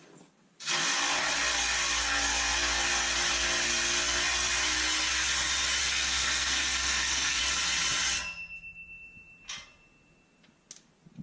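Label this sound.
power tool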